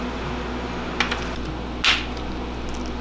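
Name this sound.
baking tray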